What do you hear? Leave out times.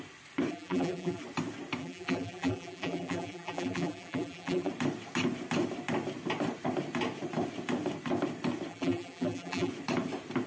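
A utensil stirring thick rice-flour porridge in a pot on the stove, a fast run of knocks and scrapes against the pot. The porridge is being stirred without stopping as it thickens, to smooth out lumps.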